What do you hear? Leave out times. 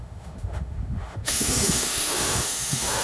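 Compressed-air gravity-feed paint spray gun spraying green paint.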